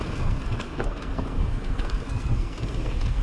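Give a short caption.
Mountain bike riding down a dirt singletrack: a steady rumble of tyres on dirt and wind on the microphone, with many small rattles and clicks from the bike over rough ground.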